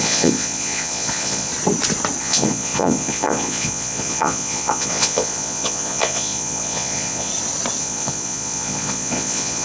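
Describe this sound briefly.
A steady, high-pitched insect chorus, with irregular light knocks and taps against wooden boards scattered throughout, a few of them sharper.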